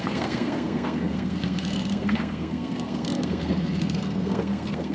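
A boat's engine running at idle with a steady low hum, over a wash of water and scattered light clicks.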